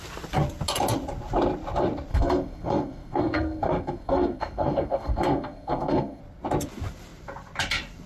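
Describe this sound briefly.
Handling noises from plumbing work under a radiator.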